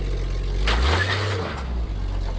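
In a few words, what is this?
car engine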